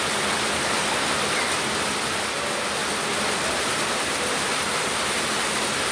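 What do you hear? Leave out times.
Steady rushing hiss of water, even and unbroken.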